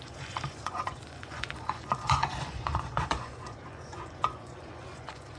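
Metal spatula scraping and clicking against a glazed ceramic baking dish as a portion of baked enchiladas is cut and lifted out, with one sharper knock a little past two seconds in.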